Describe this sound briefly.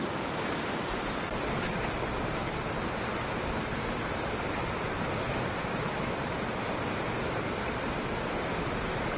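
River water rushing over rocky ledges and small rapids, a steady, even rushing noise.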